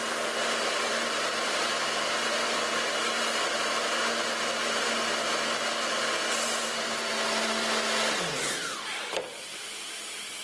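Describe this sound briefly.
High-pressure water jet spraying inside a closed wash cabinet, over a steady pump hum, as it blasts support material out of a 3D-printed part.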